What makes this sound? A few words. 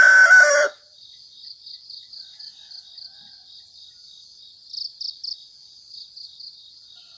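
rooster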